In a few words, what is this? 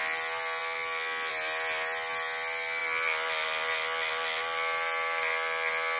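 pet trimmer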